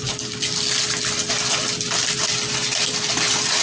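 Aluminium foil crinkling and crackling as a foil-wrapped taco is pulled open by hand, a rapid, irregular run of crackles.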